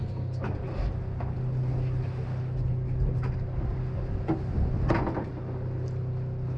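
Party fishing boat's engine running with a steady low hum. A few short knocks and clatters sound over it, the loudest about five seconds in.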